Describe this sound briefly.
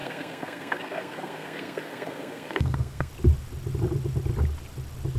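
Water sounds from a kayak on open river water, with water splashing and lapping around the hull and paddles.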